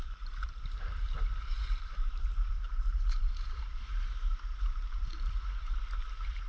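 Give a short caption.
Water lapping and splashing against a moving stand-up paddleboard, with a heavy low wind rumble on the microphone and a steady high hum.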